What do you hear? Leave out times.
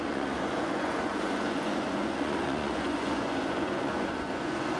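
Eurocopter AS350 Squirrel helicopter hovering, its main rotor and single turbine engine making a loud, steady drone.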